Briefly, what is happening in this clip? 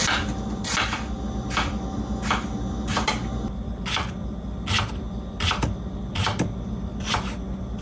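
Knife slicing king oyster mushrooms on a cutting board.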